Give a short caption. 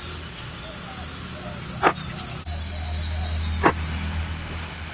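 Steel hydraulic-jack parts set down on a cloth-covered surface.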